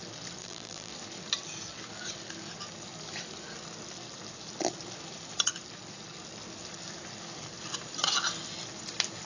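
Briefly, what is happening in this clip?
Milk thickening as it boils down in a nonstick pan, bubbling and sizzling steadily while a silicone spatula stirs and scrapes it, with a few sharp clicks.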